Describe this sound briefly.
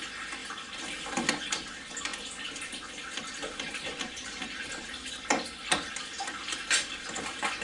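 Engine coolant running steadily out of a radiator through the disconnected bottom radiator hose as the cooling system drains. Scattered small clicks and clinks of a screwdriver working the top radiator hose clamp are heard over it.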